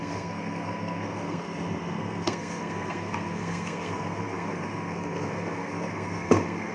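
Steady low mechanical hum with a faint high whine running through it, broken by two brief sharp clicks: a light one about two seconds in and a louder one about six seconds in.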